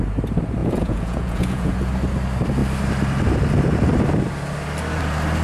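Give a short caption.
Car engine and road noise heard from inside the cabin while driving: a steady low hum.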